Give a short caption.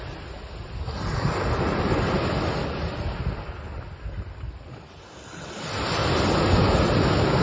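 Small waves breaking on a sandy shore and washing up the sand.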